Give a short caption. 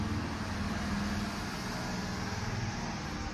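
Street traffic: a motor vehicle running close by.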